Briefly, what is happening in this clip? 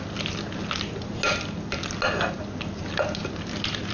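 Spatula stirring mayonnaise-dressed shell macaroni salad in a glass bowl: soft wet mixing with a few sharp clicks of the spatula against the glass.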